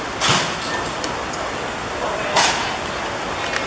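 Two short thumps of a football being kicked on a grass pitch, about half a second in and again about two and a half seconds in, over a steady outdoor background hiss.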